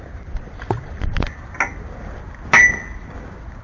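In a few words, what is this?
metal clicks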